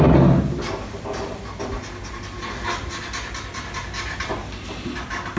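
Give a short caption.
Black marker pen scratching on silkscreen prints as they are signed, faint and intermittent.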